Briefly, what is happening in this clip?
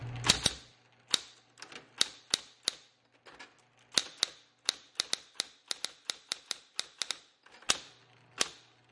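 Smith-Corona Coronet Automatic 12 electric typewriter being typed on: quick runs of sharp typebar strikes and slower single strikes, over the low hum of its motor.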